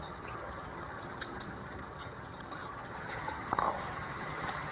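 Metal spoon clinking a few times against a bowl and a pan as potato and brinjal gravy is scooped and stirred, over a faint steady hiss.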